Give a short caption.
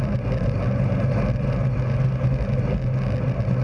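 Steady loud wind rush and tyre hum from a road bike riding at racing speed, with the wind hitting the bike-mounted camera's microphone; a few faint clicks come through.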